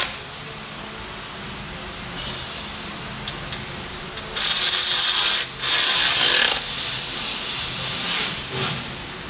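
Hand tool work on the hydraulic hard-line fittings of a Kubota LA535 front loader. There are short loud bursts of rasping mechanical noise, a brief one at the start and two about a second long about four and a half and five and a half seconds in, then softer scraping, over a steady low hum.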